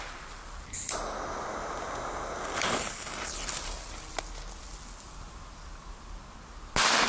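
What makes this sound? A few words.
firecracker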